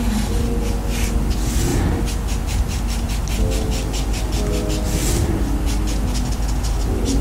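Black marker pen tip drawing on paper: faint, short scratchy strokes, repeated irregularly.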